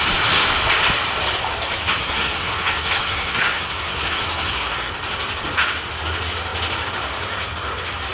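Big Thunder Mountain Railroad mine-train roller coaster running along its track, a steady rush and low rumble with occasional sharp clacks from the wheels and cars.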